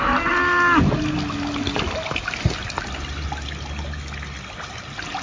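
A cow mooing once, a bending call of about a second and a half at the start, over the trickle and splash of water at a galvanized stock tank where cattle are drinking.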